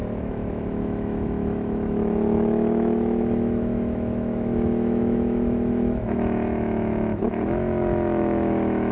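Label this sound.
motorcycle exhaust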